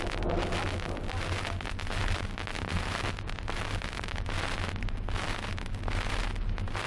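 Crackle and scattered clicks of surface noise from a 78 rpm acetate disc, over a steady low hum. A ringing tone dies away in the first half-second.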